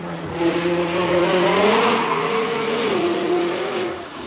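McLaren 600LT's twin-turbo V8 accelerating hard through a corner. The engine note rises for about two seconds, drops with an upshift about three seconds in, then fades as the car pulls away.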